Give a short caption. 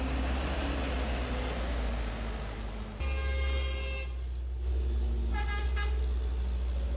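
Heavy trucks' diesel engines labouring on a steep climb, with a steady deep rumble.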